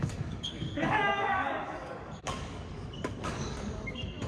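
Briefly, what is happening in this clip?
Badminton rackets striking a shuttlecock during a doubles rally.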